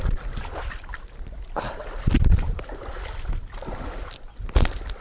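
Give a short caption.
Shallow water sloshing and splashing as a landing net is worked through it to scoop up a hooked grey mullet, with several sharp splashes and knocks. Low gusts of wind rumble on the microphone.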